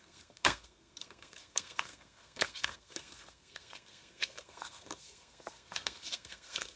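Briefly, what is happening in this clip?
Folded paper posters rustling and crinkling as they are handled and unfolded, with scattered sharp paper crackles.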